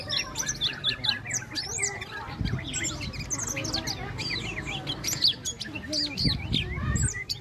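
A caged cungkok songbird singing a dense, unbroken stream of quick chirps and whistles in full voice.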